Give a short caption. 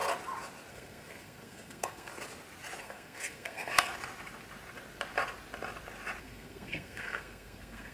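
Irregular light clicks, taps and scrapes of hands working a grey board book cover and linen tape over a stack of paper signatures, a blue hand tool pressing and rubbing at the tape.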